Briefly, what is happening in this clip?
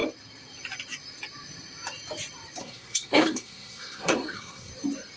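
Chicken feet crackling over a gas burner flame as their skin scorches: about half a dozen sharp, irregular pops. The cook takes this popping as the sign that the skin is starting to split and the feet are nearly ready.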